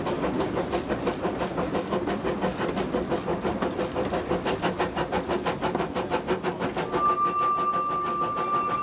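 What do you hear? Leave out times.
Narrow-gauge steam locomotive running, heard from its cab: a fast, even rhythm of exhaust beats and running gear.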